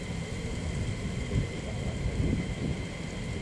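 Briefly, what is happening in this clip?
Twin jet engines of a USAF F-15E Strike Eagle idling on the ground: a steady low rumble with a constant high turbine whine.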